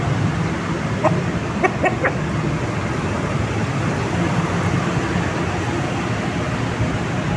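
Caged gamecock rooster clucking in short calls: two just after the start, then a quick run of three or four about one to two seconds in, over a steady low background hum.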